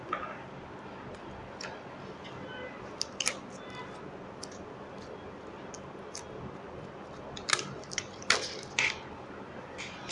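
Scattered light clicks and taps as a screwdriver and hands work a laptop LCD panel loose from its display lid. The sharpest clicks bunch together in the last few seconds as the panel is lifted away.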